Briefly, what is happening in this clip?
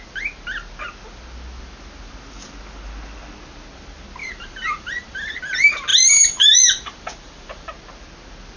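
3.5-week-old Maltese puppies giving high, squeaky whimpers. A few short squeaks come first.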